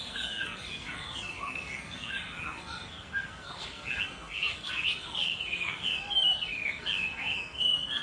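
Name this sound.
birds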